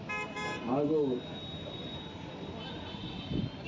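A vehicle horn sounding two quick short toots near the start, followed by a man's voice over a microphone and a faint, steady high tone in the second half.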